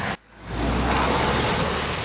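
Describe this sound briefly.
A vehicle driving on a snow-covered road: a low engine rumble under a steady rushing noise.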